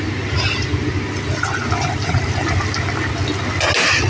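Pot of chicken in tomato and spice broth bubbling at a boil. Near the end comes a brief, louder clatter as the pot lid is lifted off.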